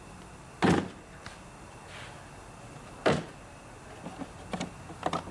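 Handling noise in a metal toolbox drawer: two sharp knocks, about a second and three seconds in, then a quick run of small clicks near the end as a red hard-plastic torque wrench case is unlatched and opened.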